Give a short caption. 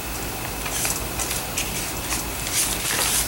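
Room tone: a steady low hum with hiss, and a few faint scattered ticks and rustles.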